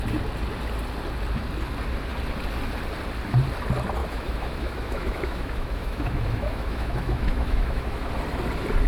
頭城鎮外澳里, Yilan County - the waves
Sound of the waves, Traffic Sound, Standing inside the Rocks, Hot weather
29 July 2014, 15:20